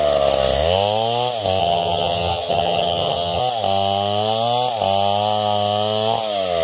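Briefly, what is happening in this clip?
Stihl MS070 two-stroke chainsaw ripping lengthwise through a coconut log, running loud and continuously. Its engine pitch rises and dips over and over as the chain loads up in the cut and recovers, with four deeper dips.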